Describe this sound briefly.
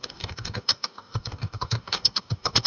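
Typing on a computer keyboard.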